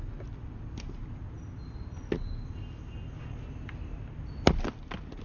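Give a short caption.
Axe splitting maple rounds.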